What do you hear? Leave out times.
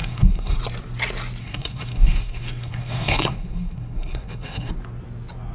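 Trading card pack being opened and its football cards handled: wrapper tearing and crinkling, and cards sliding and snapping against each other, in a handful of short rustles and snaps.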